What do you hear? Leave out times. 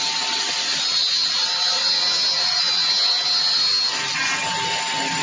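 Electric power tool running steadily as it works wood, its tone shifting a few times.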